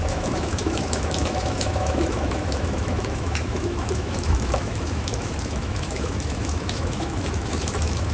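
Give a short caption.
Hard rain falling.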